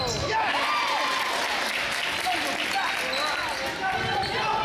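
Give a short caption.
A basketball dribbled on a hardwood gym floor, with players' and spectators' voices echoing around the large hall.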